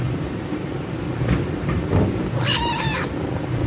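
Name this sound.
cat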